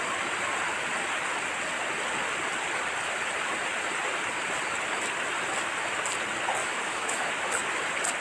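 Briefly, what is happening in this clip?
Steady, even rushing hiss of outdoor background noise.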